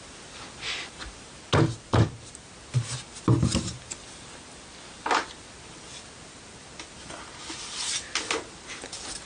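Thin laser-cut plywood model pieces knocking against a tabletop as they are handled: two sharp knocks about two seconds in, a third a second and a half later, a lighter one in the middle, then faint rustling of the parts near the end.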